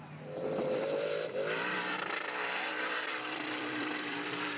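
Off-road racing buggy's engine running at high revs. It wavers for the first second and a half, then holds a steady high pitch.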